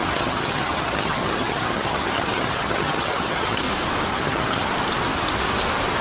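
Steady rain falling: an even hiss with faint scattered ticks of single drops.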